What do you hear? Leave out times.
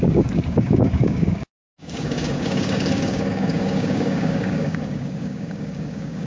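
A Farsund sloop's engine running steadily while the boat moves slowly, still working after 30 years laid up ashore.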